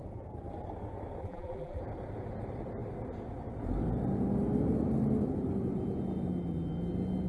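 Semi truck's diesel engine rumbling as it drives close past with a hopper-bottom trailer, growing louder about four seconds in as the cab and trailer go by.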